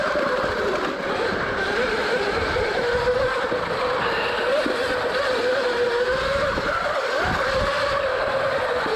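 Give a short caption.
Electric dirt bike's motor whining, its pitch rising and falling as the rider works the throttle through the turns, over a rumble of wind and knocks from the rough track.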